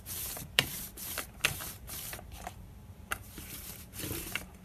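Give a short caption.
Hand roller (brayer) rolling acrylic paint out over a homemade gelli printing plate: repeated back-and-forth passes, each a rubbing hiss with sharp clicks.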